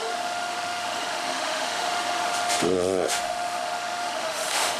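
Steady machine whir with a constant high hum, like an electric motor running in the shop, with a few faint clicks.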